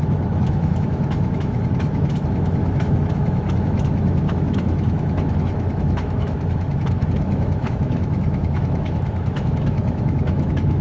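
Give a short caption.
Narrow-gauge diesel train under way: the diesel engine runs with a steady drone, overlaid by frequent irregular clicks and rattles from the wheels on the track and the rolling stock.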